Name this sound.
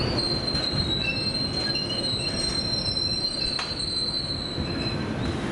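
train wheels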